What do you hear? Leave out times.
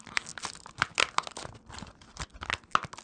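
Thin clear plastic packaging bag being crumpled and twisted in the hands, making a continuous dense crinkling and crackling.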